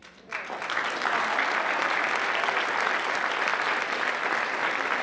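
A large audience applauding: a few scattered claps, then the whole crowd joins in about half a second in and keeps clapping steadily.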